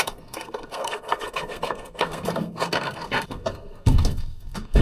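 Rasping, scraping strokes of a small tool cleaning rust and oxidation off a washing machine heating element's terminal, with small clicks. Two heavy thumps near the end are the loudest sounds.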